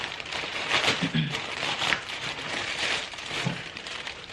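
Plastic shipping mailer bag crinkling and rustling as it is handled and pulled open.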